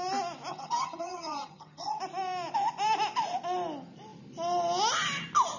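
A baby laughing hard, in repeated bursts of giggles with short breaths between them.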